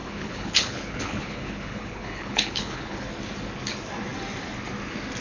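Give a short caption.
Eating sounds of rice and curry mixed and eaten by hand.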